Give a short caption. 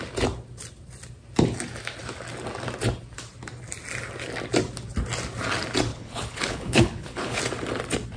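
Hands kneading, stretching and folding a large mass of slime with glitter and beads mixed in. It makes sticky squelching with dense, irregular crackles and pops.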